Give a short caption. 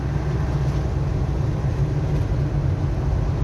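Steady drone of a road vehicle's engine and tyre noise heard from inside the moving vehicle.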